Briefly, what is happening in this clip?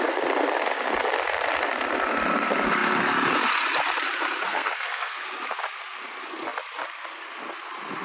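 Motorbike engines running while riding along a road, under a steady rush of wind and road noise from the moving ride.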